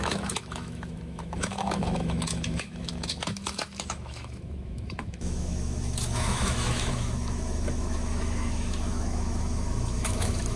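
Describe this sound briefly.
Car tyre slowly rolling over and crushing brittle objects: clusters of crackling snaps and several louder breaking cracks over the low, steady run of the car's engine.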